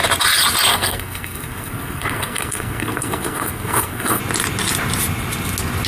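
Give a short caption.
Light handling noises from a lawnmower carburetor being reassembled by hand: scattered clicks, scrapes and scratches as the metal float bowl, with a new O-ring, is fitted onto the carburetor body.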